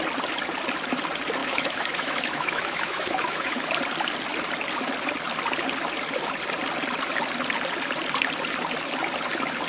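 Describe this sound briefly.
Steady, even rush of flowing water, unchanging throughout.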